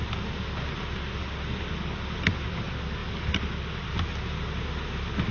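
Honeybees from a swarm buzzing around a hive box over a steady low rumble of highway traffic, with a few short sharp clicks.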